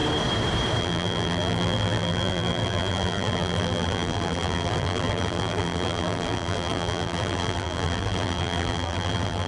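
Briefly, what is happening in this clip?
Heavy wrecker's diesel engine running under load while its winch lines pull an overturned garbage truck upright, with a steady high-pitched whine over the engine.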